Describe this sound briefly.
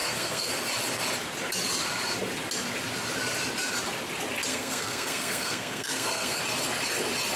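Metal spatula stirring and scraping around a kadhai of foaming sugar-and-milk syrup (chashni) on low heat, with steady bubbling under frequent light scrapes and taps. The stirring keeps the syrup from sticking to the pan.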